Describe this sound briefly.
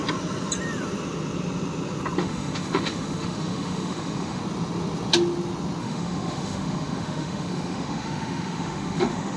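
JCB 3DX Super backhoe loader's diesel engine running steadily under digging work, with scattered sharp knocks and clicks from the backhoe arm and bucket working in wet mud.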